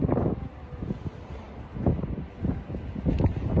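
Gusty wind buffeting the microphone, over the rush of a rough storm sea breaking on the shore.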